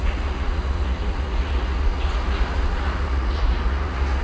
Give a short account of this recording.
freight train departs, afterwards the sound of the nearby power station, (Sony PCM-D50, DPA4060)